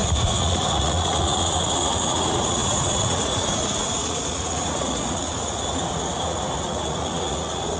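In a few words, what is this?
model steam locomotive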